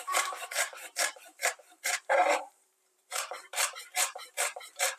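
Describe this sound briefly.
Knife dicing a green pepper on a cutting board.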